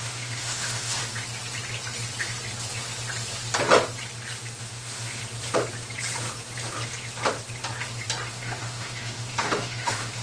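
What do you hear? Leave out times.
Soy-sauced fried rice and sausages sizzling in frying pans, with a wooden spatula scraping and knocking against the pan at irregular moments as the rice is stirred. A steady low hum runs underneath.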